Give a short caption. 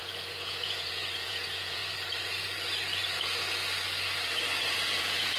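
Valtra T120 tractor engine running steadily while it pulls an Amazone AD 3000 Super seed drill.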